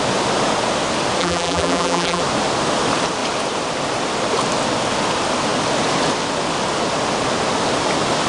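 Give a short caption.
Flood-swollen river rushing and churning in a steady, loud wash of turbulent whitewater, the river high after hours of tropical-storm rain.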